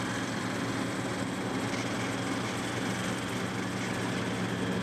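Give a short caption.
White 195 tractor's diesel engine running steadily under load, driving a PTO-powered New Holland FP230 forage harvester whose cutterhead and blower add a dense, steady machine noise, as the rig passes close by.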